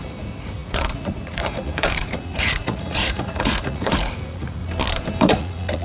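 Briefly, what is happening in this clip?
Ratchet wrench clicking in short, irregular runs while a Torx bolt on a Jeep Gladiator door hinge is turned out.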